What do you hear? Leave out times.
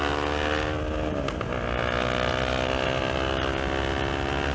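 KTM Duke 390's single-cylinder engine through an aftermarket BlackWidow exhaust, heard from the rider's helmet.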